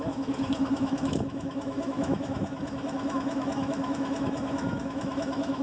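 Engine of a C.P. Huntington miniature train locomotive idling at a standstill, a steady pulsing hum.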